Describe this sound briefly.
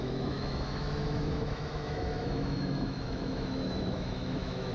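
Motorcycle engine running at road speed, its note slowly rising and falling with the throttle, under a steady rush of wind noise.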